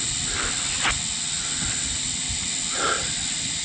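Steady high-pitched drone of insects in the creekside bush, with one sharp click about a second in and a short faint call about three seconds in.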